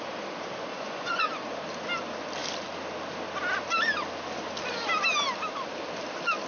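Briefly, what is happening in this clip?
Gulls calling.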